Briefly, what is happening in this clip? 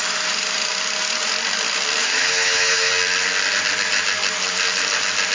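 Angle grinder running steadily, its disc grinding metal with a dense high hiss.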